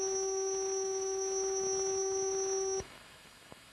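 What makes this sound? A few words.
tone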